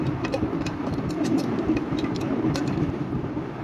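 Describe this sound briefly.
Plastic building bricks clicking as they are pressed together and set down on a glass tabletop: scattered sharp clicks and small rattles, over a steady background noise.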